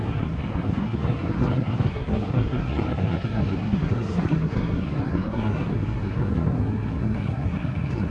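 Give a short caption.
Wind rushing over the microphone of a helmet camera on a moving bicycle: a steady, deep rushing noise.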